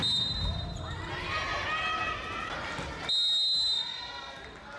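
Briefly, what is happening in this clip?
Referee's whistle in an indoor volleyball match.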